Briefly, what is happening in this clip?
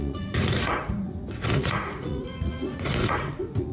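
Chef's knife slicing a white onion on a bamboo cutting board.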